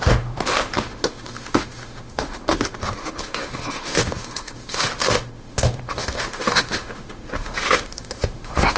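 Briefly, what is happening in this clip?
A cardboard hobby box of baseball card packs being opened by hand and its foil-wrapped packs pulled out: irregular crinkling, rustling and snapping of foil wrappers and cardboard.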